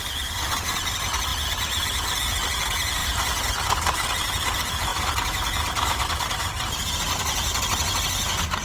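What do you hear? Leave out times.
WPL C24-1 RC crawler's little 180 brushed motor and gears whining at full throttle as its mud-coated tyres spin on a steep muddy bank.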